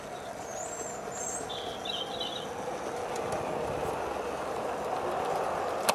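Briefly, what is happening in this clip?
Gauge 0 model train, a B1 locomotive hauling Pullman coaches, running along the garden track.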